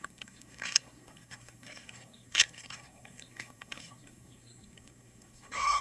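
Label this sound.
chicken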